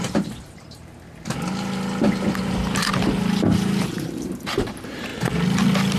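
A boat's electric freshwater pressure pump running with a steady hum, stopping about four seconds in and starting again a second and a half later, with water running and a few knocks. It keeps cycling because a supply hose has come off its fitting, so the pressurised fresh water pours out into the bilge.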